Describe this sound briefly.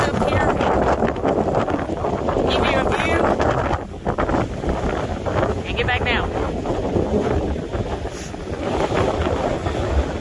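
Strong wind buffeting the microphone: a dense low rumble that rises and falls in gusts.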